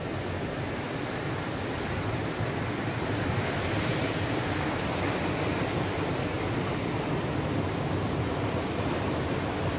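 Ocean surf breaking on a sandy beach: a steady wash of noise with no separate events.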